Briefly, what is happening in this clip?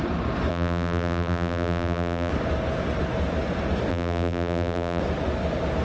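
Diesel engines of a 2M62U twin-section locomotive (two-stroke 14D40 V12) running steadily as it hauls a passenger train along the station track, with wheel and rail noise.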